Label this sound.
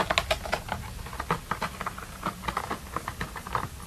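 blanket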